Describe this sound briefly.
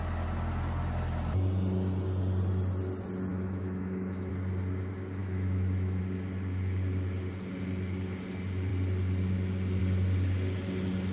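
Kubota F3680 mower's diesel engine running steadily as the machine pulls out and drives closer.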